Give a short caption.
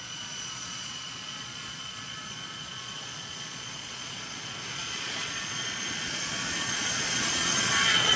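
A-10 Thunderbolt II's twin General Electric TF34 turbofans whining.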